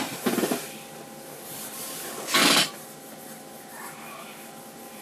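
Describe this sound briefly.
Juvenile Australian magpies giving harsh, loud begging squawks for food.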